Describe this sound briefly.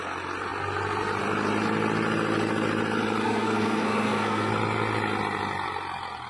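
A tractor's diesel engine revving under heavy load while the tractor is stuck in mud and tries to pull free.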